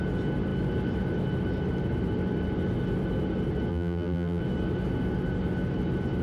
Sound effects > Vehicles
Landing in an airplane + applause + pilote
landing to Marseille inside the aiplane the pilote is speaking recorded with my iphone